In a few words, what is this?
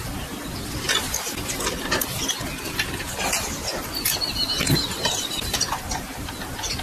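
ratchet wrench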